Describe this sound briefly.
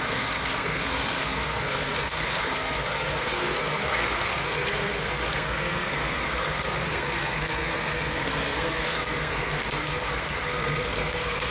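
Beef steaks searing on a hot grill: a steady sizzle with scattered small crackles and pops.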